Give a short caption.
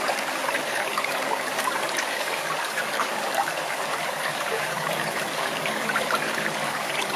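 Forest stream flowing.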